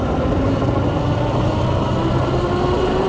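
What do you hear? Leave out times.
Electric-converted Kawasaki KLX's drive motor whining under riding wind and road noise. The pitch slides down as the bike slows.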